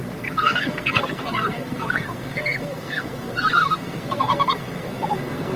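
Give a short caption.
African wild dog pups twittering and squeaking as they squabble over scraps of meat.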